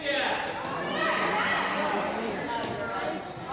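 Basketballs bouncing on a hard gym floor, with several voices calling out over one another in the echoing hall.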